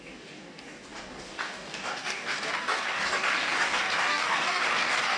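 Congregation applauding: the clapping starts about one and a half seconds in and swells quickly to loud, many hands at once.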